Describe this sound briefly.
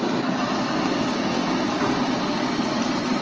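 Handheld gas blowtorch flame running with a steady hiss while searing a fish fillet.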